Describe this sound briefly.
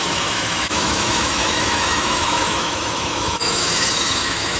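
Sawmill band saw running and cutting through a teak log, a loud, steady hiss, with a few momentary dips.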